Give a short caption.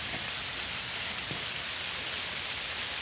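Hail falling steadily, a dense, even hiss of small hailstones striking leaves and ground, with a few sharper ticks.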